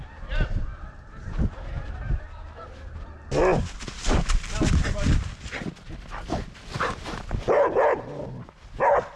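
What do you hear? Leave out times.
Border Collie barking at close range.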